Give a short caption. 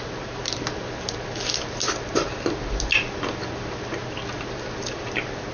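Biting into and chewing a frozen Snickers ice cream bar, heard as faint scattered crunches and clicks of the hard chocolate coating.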